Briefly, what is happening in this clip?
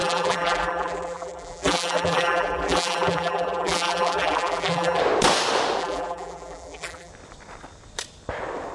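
A shot timer's start beep.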